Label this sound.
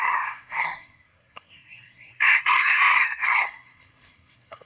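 rooster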